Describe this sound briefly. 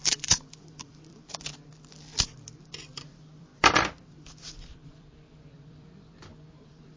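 Scattered clicks, knocks and clatters from working a manual stainless sausage stuffer as it fills casings.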